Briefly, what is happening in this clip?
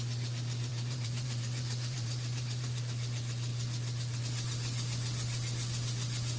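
Small hobby steam engine running on steam from a miniature boiler: a steady fast beat under a hiss of steam.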